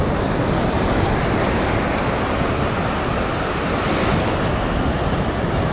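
Steady wind buffeting the microphone over the continuous wash of surf on the shore.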